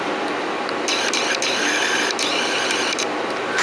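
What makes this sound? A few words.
camera autofocus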